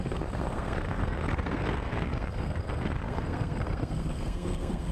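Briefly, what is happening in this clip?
DJI Phantom 1 quadcopter's motors and propellers running in flight, heard from the camera on the drone itself: a steady loud drone mixed with wind rushing over the microphone. The low hum shifts in pitch now and then as the motors change speed.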